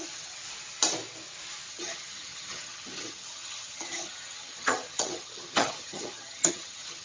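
Metal spoon stirring diced vegetable in a steel kadhai, clinking and scraping against the pan at irregular intervals, more often in the second half, over a faint steady sizzle of frying oil.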